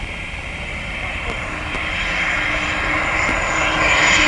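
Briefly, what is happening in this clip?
Military helicopter flying a display.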